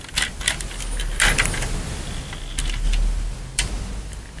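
Rubber bands being stretched and hooked onto a LEGO rubber-band shotgun while it is loaded, with the plastic bricks clicking under the fingers. A sharp click comes about a second in, the loudest, with further clicks about three and a half seconds in and near the end.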